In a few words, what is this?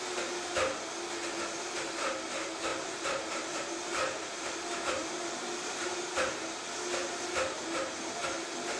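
blender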